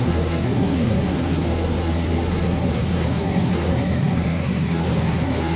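Piper PA-28 Cherokee's piston engine and propeller droning steadily in flight, over a constant rush of air noise.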